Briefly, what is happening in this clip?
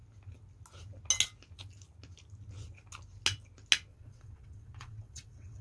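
A person eating close to the microphone: chewing and mouth noises with sharp clinks of a spoon against a plate scattered throughout.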